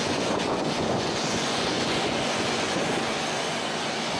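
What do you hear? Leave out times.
Boeing 737-800 airliner's jet engines during its landing.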